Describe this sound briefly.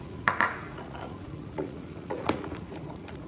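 Chicken pieces boiling in a pot of water, a steady bubbling, while a plastic ladle dips and stirs in the pot to skim off the fat.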